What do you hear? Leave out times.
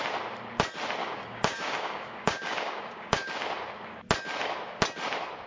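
Springfield Armory Hellcat RDP 9mm micro-compact pistol with a muzzle compensator fired in slow, steady fire.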